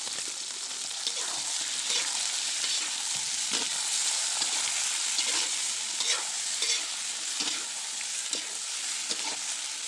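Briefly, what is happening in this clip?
Chicken livers sizzling loudly in hot oil in a metal wok, stirred with a metal spatula that scrapes and clicks against the pan.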